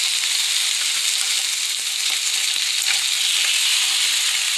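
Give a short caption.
Pieces of herb-marinated rabbit sizzling and crackling in hot oil as they are laid on a stovetop grill pan.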